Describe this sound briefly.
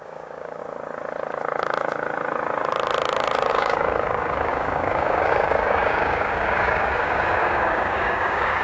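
Four-engined Airbus A340's jet engines spooling up to takeoff power as the airliner starts its takeoff roll.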